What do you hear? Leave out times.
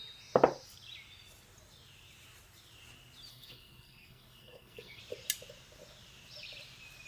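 A metal spoon stirs and scrapes through a bowl of raw rice, ground meat and chopped herbs, with quick clicks and clinks against the bowl and two sharp knocks.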